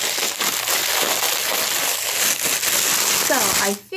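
Crinkly wrapping of a mailed package being handled and torn open: a dense, continuous run of crackles and rustles.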